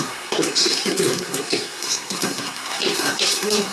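Whole strawberries dropping from a plastic plate into a plastic blender jug, pushed along by a spatula: a faint, irregular run of soft knocks and taps.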